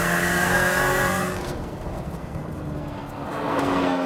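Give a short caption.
Chevrolet C7 Corvette Stingray's 6.2-litre LT1 V8 under hard acceleration through its manual gearbox.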